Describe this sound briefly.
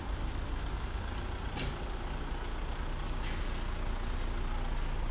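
Kia Carens compact MPV's engine running at low speed as the car pulls out and drives off, a steady low rumble.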